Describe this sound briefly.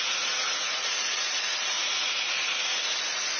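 Handheld angle grinder with a sanding disc running steadily against wood, sanding it: a continuous loud hiss with a faint motor hum beneath.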